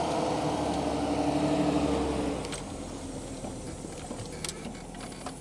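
An old Jeep Cherokee's engine running as it drives slowly over forest grass, a steady hum that rises slightly at first and fades away about two and a half seconds in.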